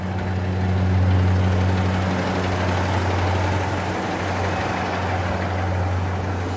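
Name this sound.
diesel train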